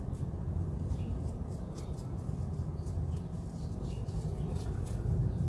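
Low, steady drone of a distant small airplane from a nearby flight school, with a few faint light ticks over it.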